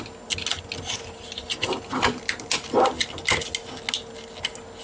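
Plastic parts of a KO MPM-13 Blackout transforming figure clicking and knocking as they are pushed and snapped into place by hand: a series of irregular sharp clicks.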